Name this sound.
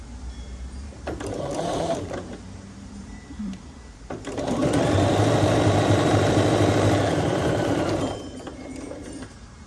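sewing machine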